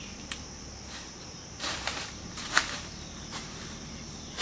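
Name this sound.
footsteps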